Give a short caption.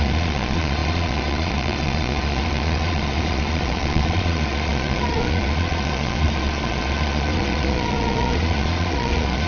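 Jungheinrich DFG670 diesel forklift engine running steadily at low revs.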